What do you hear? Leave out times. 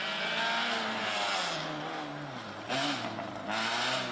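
First-generation Renault Clio race car's engine revving hard, its pitch rising and falling again and again as the throttle is lifted and reapplied through a cone slalom.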